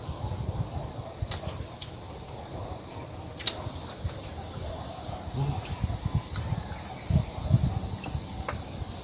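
Insects chirring in a steady, pulsing drone, with irregular soft low thumps and a couple of sharp clicks about one and a half and three and a half seconds in.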